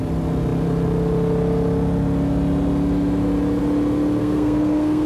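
349-cubic-inch LS V8 (6.2L block with a 4.8L crankshaft) driving a car under steady load, its pitch rising slowly as the car gathers speed.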